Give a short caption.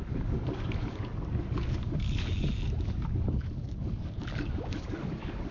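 Wind buffeting the microphone over choppy sea on an open boat, a steady dense rumble.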